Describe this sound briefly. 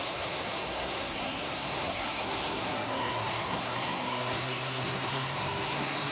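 Subaru Impreza 1.5's 1.5-litre horizontally opposed four-cylinder engine free-revving with the car standing: held at raised revs that creep slowly upward.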